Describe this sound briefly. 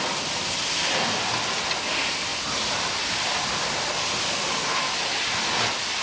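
Fire hose stream spraying water onto a burning truck: a loud, steady hiss of spray.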